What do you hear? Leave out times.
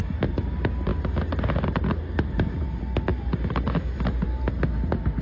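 Aerial fireworks going off: rapid, dense crackling and popping from many small bursts over a steady low rumble.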